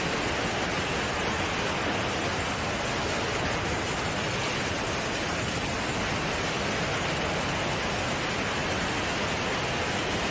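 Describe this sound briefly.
Loud, steady rush of wind over a camera mounted outside on the wing of a C42 ultralight in flight. It is an even hiss with no distinct engine note standing out.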